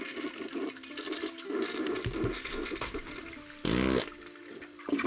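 A toilet flushing: a rushing swirl of water for about four seconds, then a short, loud pitched sound about three and a half seconds in.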